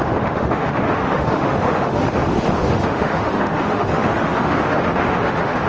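Boeing 737 jet engines on final approach, a steady noise, mixed with wind buffeting the microphone.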